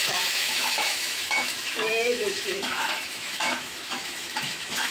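Garlic cloves and red chilli pieces sizzling in hot oil in a kadhai, stirred with a metal turner that scrapes and clinks against the pan several times.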